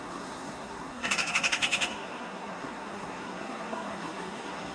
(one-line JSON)
{"title": "Oświecenia neighbourhood at dawn - Kraków, Polska - (168 BI) Eurasian Magpie", "date": "2017-06-23 16:48:00", "description": "Recording of a pretty loud Eurasian Magpie.\nRecorded with Soundman OKM on Sony PCM D100", "latitude": "50.09", "longitude": "19.99", "altitude": "253", "timezone": "Europe/Warsaw"}